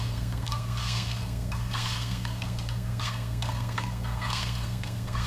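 Short scraping rasps, roughly once a second, of electrical wire being pulled through the plastic anchor-light housing, over a steady low hum.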